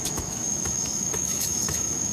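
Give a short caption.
Insects keep up a continuous high-pitched drone.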